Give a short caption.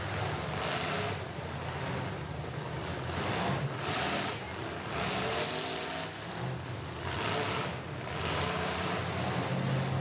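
Many demolition derby cars' engines running and revving up and down together, with repeated bangs of metal as the cars ram each other.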